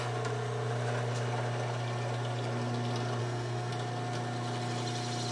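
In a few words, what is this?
drill press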